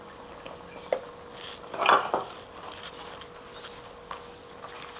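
Cooking utensils clinking in a wok: a spatula knocking and scraping in the pan, with a sharp click about a second in, a louder clatter about two seconds in and a few light ticks after.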